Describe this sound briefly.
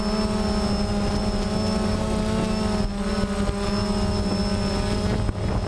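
DJI Phantom quadcopter's electric motors and propellers whirring steadily, heard from the camera on the drone itself, with air rushing past the microphone.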